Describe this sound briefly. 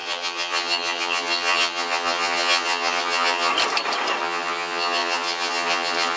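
Tractor engine running steadily, driving a homemade PTO-powered wood chipper.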